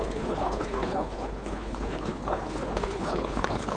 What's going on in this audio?
Suitcases are moving (rolling) down the platform
People talking
Voronezh main rail-way terminal